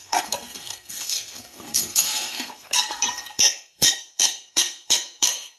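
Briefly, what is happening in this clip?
Hammer blows on a hand-forged skillet's handle tab on the anvil as it is bent back.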